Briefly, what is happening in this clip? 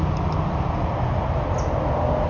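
Steady low rumble of distant road traffic.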